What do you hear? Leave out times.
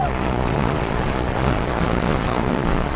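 Nitro, a Bolliger & Mabillard steel hyper coaster, running at speed: a continuous loud wind rush on the microphone over the rumble of the train.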